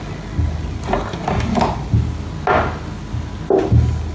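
A sheet of oiled, hand-stretched börek dough being lifted and laid into a round metal baking tray: soft rustling, then two dull knocks a second apart as hands and dough meet the tray.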